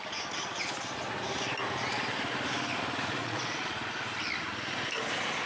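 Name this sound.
engine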